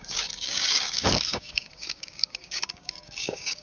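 Ruled notebook paper being torn and handled: a rough tearing rasp through the first second or so, then a run of crinkles and small crackles as the torn pieces are worked, with a dull knock about a second in and another near the end.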